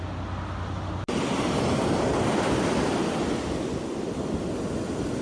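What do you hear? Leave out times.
Ocean surf: waves breaking and washing ashore in a steady rush that rises and falls in swells, with some wind noise on the microphone.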